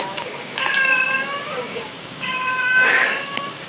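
A domestic cat meowing twice, faintly, each call about a second long, with a light click near the end.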